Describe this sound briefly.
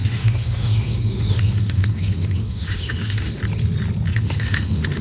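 Small birds chirping, a dense, continuous chatter of short high calls, over a steady low background rumble.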